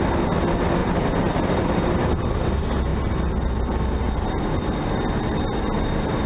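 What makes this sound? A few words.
race car engine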